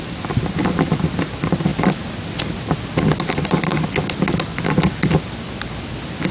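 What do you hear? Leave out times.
Dwarf hamster gnawing a shelled peanut: faint bursts of small, rapid crunching clicks that come and go.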